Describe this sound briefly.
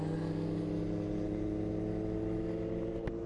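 Kawasaki Z900's inline-four engine running at steady, slowly rising revs while cruising, heard from the rider's seat with wind rushing past.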